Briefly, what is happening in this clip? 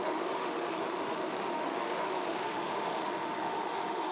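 Jets Munt Merlin M90 turbine of a 1/7-scale TNT Models F-16 model jet in flight: a steady jet rush with a high turbine whine that slowly climbs in pitch.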